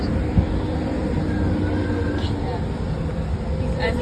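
Steady low rumble of idling school buses, with faint distant voices over it.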